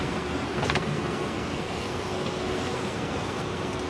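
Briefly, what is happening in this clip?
Doosan DX235LCR short-tail-swing excavator running under load as it digs, its diesel engine and hydraulics making a steady drone with a steady hum.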